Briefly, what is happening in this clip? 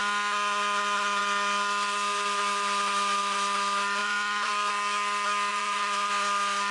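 Harbor Freight electric detail sander running with a steady, even hum as its pad sands the finish off a motorcycle's cast wheel hub.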